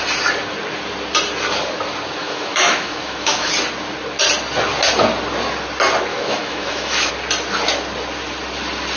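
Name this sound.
spoon and pan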